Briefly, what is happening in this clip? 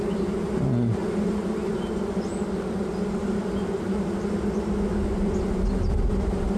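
Honeybees buzzing at an open hive.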